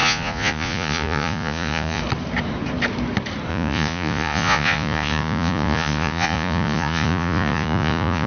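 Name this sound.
basketball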